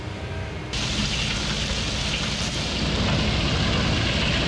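Komatsu PC170 excavator's diesel engine running as its bucket tips out sand, then, about a second in, a loud, steady hiss of crushed stone pouring and sliding out of a tri-axle dump truck's raised box takes over, with a diesel engine running underneath.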